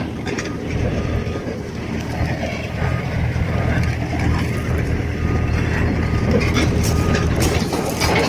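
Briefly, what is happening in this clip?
Diesel engine of a Komatsu PC50MR-2 midi excavator running.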